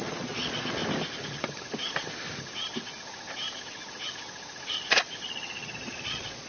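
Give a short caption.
Steady, high-pitched insect drone in African bush.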